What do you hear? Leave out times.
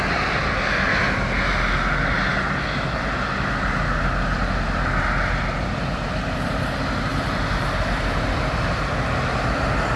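Inland container barge's engine droning steadily as the ship passes, with a low rumble and a higher hiss that slowly swells and fades several times.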